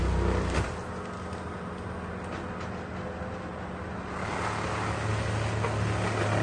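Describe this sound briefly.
Tracked forestry mulcher with a Fecon mulching head.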